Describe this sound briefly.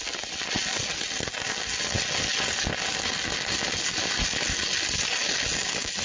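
Stick-welding arc burning a 3.25 mm E6013 electrode at 130 amps from a Paton ECO 200 inverter welder: a continuous crackling sizzle.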